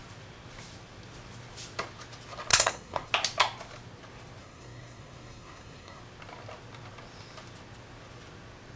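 Kitchen clatter: a quick run of sharp clicks and knocks from things being handled and set down on the counter, about one and a half to three and a half seconds in, over a faint low hum.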